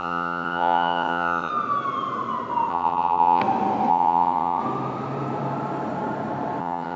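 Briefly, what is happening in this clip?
Fire engine siren wailing over steady city traffic noise.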